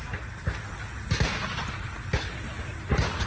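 Shotgun reports at varying distances, about five sharp bangs in four seconds, the loudest about one and a half seconds in.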